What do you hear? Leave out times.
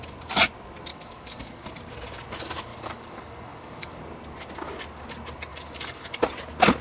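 Scattered clicks, taps and crinkles from cutting Velcro strips with scissors and handling them and their plastic backing on a cutting mat.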